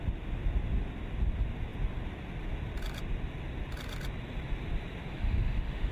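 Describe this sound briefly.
A B-52 Stratofortress's eight jet engines running at takeoff thrust during the takeoff roll, making a loud, steady noise heavy in the low rumble.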